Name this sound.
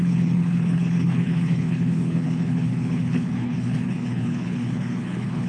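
road traffic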